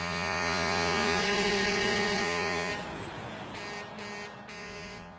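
Semi truck passing on a highway, its horn sounding a long steady blast for about three seconds over the rush of road and engine noise, then fading away.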